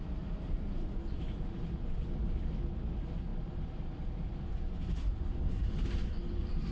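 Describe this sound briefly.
Scania single-deck bus heard from inside the saloon while driving: a steady engine drone over a heavy road rumble, with occasional short knocks and rattles from the body.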